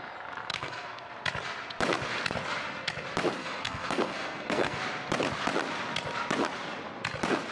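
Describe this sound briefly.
A barrage of aerial fireworks launched from the ground, firing and bursting in rapid succession.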